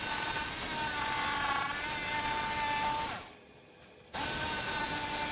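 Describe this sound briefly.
Cordless drill with a spade bit boring into OSB in many short trigger bursts.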